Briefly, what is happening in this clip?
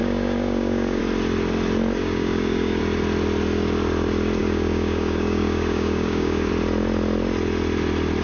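CFMoto CForce 450S ATV's single-cylinder engine running at a fairly steady speed while riding, with small throttle changes now and then.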